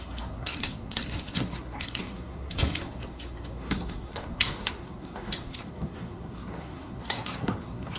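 Black Labrador eating from a plastic slow-feeder bowl: faint, irregular crunching and clicking as she chews and her muzzle knocks the food around the bowl.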